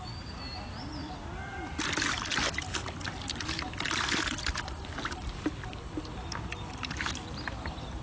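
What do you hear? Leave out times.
Water splashing and sloshing in short bursts.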